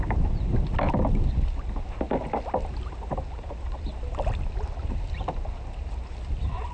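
Wind buffeting the microphone over water lapping at a kayak's hull, with a few sharp clicks and knocks about a second in and again around two seconds in.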